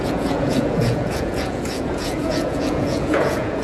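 A handheld fish scaler raking scales off a whole fish on a wooden cutting board, in quick rhythmic rasping strokes, several a second. There is one sharper knock of the tool a little over three seconds in.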